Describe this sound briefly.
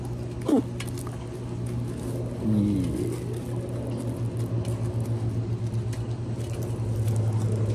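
A joint being rolled by hand: faint crinkling and light ticking of rolling paper between the fingers, over a steady low hum.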